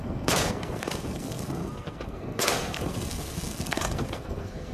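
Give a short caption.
A 42-shot fireworks cake firing.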